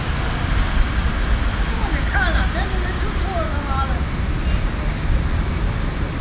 瑠公公園, Xindian District, New Taipei city - Chat
A few old people in the chat, Traffic Noise, Zoom H4n+ Soundman OKM II
New Taipei City, Taiwan, 28 June 2012